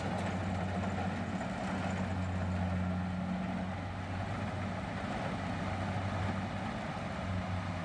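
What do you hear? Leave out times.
Kubota DC70 combine harvester's diesel engine running steadily under load as it cuts rice, a loud, even hum with little change in pitch.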